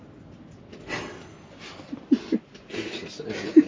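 A few short, faint murmured voice sounds over a quiet background with soft scuffing noise.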